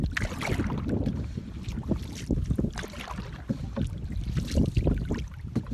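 Wooden canoe paddle strokes splashing and swishing in choppy lake water, with water slapping the hull, under a steady rumble of wind on the microphone.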